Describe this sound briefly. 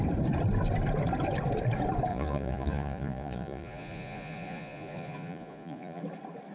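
Scuba diver breathing through a regulator underwater: long rumbling bursts of exhaled bubbles alternate with the hiss of inhaling, about three breaths, heard through the camera's housing.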